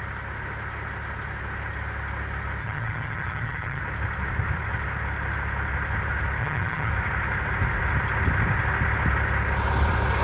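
Peterbilt 379 semi-truck's diesel engine running steadily at low revs, slowly getting louder.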